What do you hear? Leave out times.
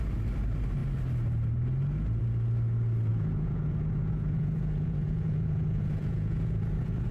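Chevy Malibu's engine and road rumble heard from inside the cabin while driving. The engine note climbs as the car speeds up.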